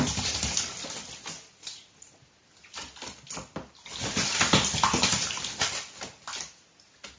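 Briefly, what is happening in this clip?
Crow bathing in a shallow plastic tray of water.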